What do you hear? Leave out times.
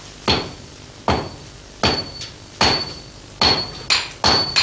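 Hand hammers striking a glowing lump of sword steel on an anvil in a traditional Japanese forge, each blow with a short metallic ring.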